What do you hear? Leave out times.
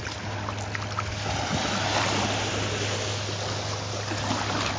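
Low waves washing up onto a sandy beach.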